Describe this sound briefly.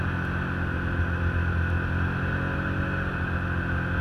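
Engine of a small off-road snow vehicle running steadily at cruising speed along a groomed snow trail, a low rumble under a steady high whine.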